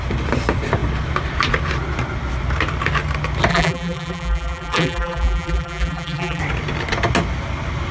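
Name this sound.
scissors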